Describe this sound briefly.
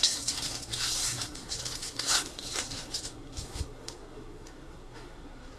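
Trading-card pack wrappers crinkling and tearing as packs are opened, with cards rustling as they are handled.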